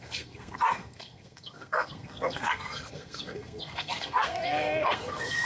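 Dogs barking while they wrestle in play: a string of short, sharp barks, the loudest near the start, with a longer drawn-out cry about four and a half seconds in.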